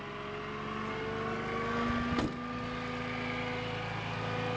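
Flatbed tow truck's engine running with the PTO engaged to drive the bed's hydraulics; its pitch rises steadily over the first couple of seconds, then holds level. A single sharp thud about halfway through.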